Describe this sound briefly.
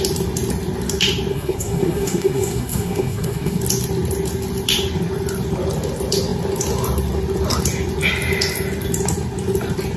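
Scattered small clicks and taps of a plastic pregnancy test and its wrapper being handled, over a steady low hum in a small bathroom.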